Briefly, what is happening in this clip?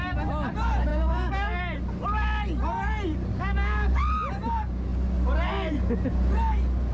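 Engine of a motorized outrigger boat running steadily under way, a constant low drone.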